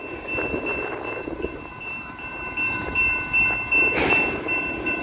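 Freight cars of a manifest train rolling past: wheels rumbling and clattering on the rails, with a steady high-pitched squeal over it. A sharp metallic screech stands out about four seconds in.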